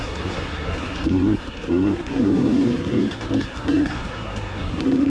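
Dirt bike engine revving in short bursts as the throttle is opened and closed, its pitch wobbling up and down, with a longer pull near the end.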